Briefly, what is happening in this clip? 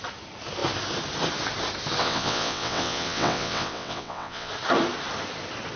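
Rustling and handling of TV packaging as it is pulled off, with a few light knocks.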